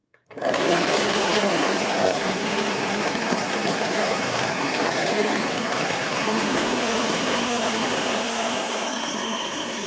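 Ninja countertop blender switched on about half a second in and running at speed, its blades churning mango pieces and syrup into a puree; steady and loud, easing slightly near the end.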